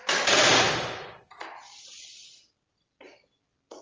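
A loud thump about half a second in, then a short scratchy hiss of chalk drawn along the edge of a plastic set square on a blackboard, with a few faint taps near the end.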